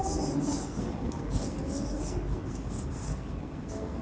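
Marker pen writing on a whiteboard: faint, short strokes in quick succession.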